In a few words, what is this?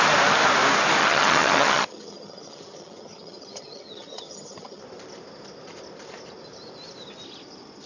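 goat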